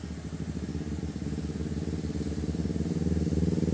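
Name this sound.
truck engine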